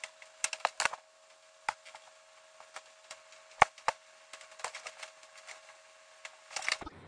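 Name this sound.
sandals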